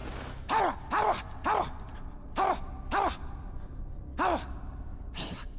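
A man's short barking cries, six of them, coming in pairs about half a second apart, each rising and falling in pitch, with a shorter rasping burst near the end: the growling barks of an actor playing a dog-devil.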